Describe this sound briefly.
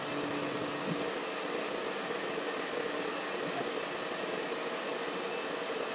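Handheld hair dryer blowing steadily on a dog's coat, a constant airy rush.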